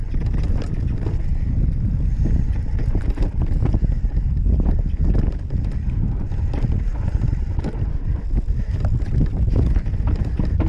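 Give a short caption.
Mountain bike descending a dirt trail fast: wind buffets the chest-mounted camera's microphone while the tyres run over dirt and the bike rattles and clatters in frequent sharp knocks over bumps and roots.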